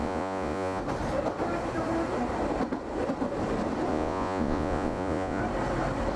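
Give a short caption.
Hiroshima Electric Railway 3700 series resistor-controlled tram running along the line, heard from inside the car: a steady rumble of wheels on rail.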